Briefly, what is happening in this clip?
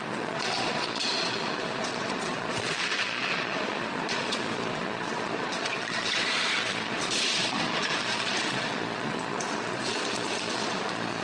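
Handling sounds at a fish-filleting bench.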